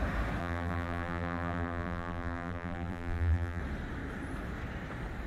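City street traffic: a steady low rumble of passing cars, easing off slightly toward the end.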